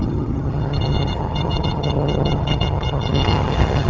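XP Deus metal detector giving a run of short, high-pitched beeps, about four or five a second for some two and a half seconds: a target signal, which the detector reads as 70.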